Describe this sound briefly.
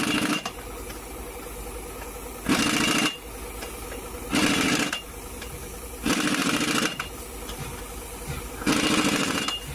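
Pneumatic impact wrench hammering on bolts at a truck's flywheel and clutch.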